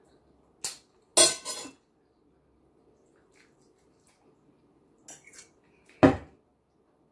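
Metal cutlery clinking against ceramic dishes: a few sharp clinks about a second or two in, then lighter clinks, and near the end a louder knock with a low thud as the ceramic bowl meets the plate.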